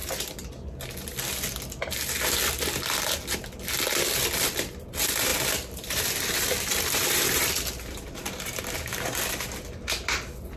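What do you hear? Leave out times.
Thin clear plastic bag crinkling and rustling in uneven bursts as it is handled and pulled off a makeup brush canister.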